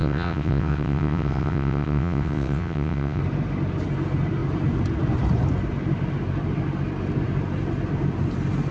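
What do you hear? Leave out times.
Steady in-cabin noise of a car cruising at motorway speed: a constant low engine and drivetrain hum under even tyre noise from the road.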